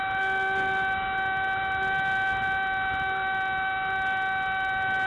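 Radio-controlled model aeroplane's motor and propeller, heard from a camera mounted on the plane, running at steady throttle with a constant high whine.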